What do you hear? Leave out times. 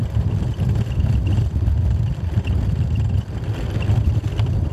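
A car driving on a road: steady engine and tyre noise, with the low engine hum shifting in pitch now and then as speed and gears change.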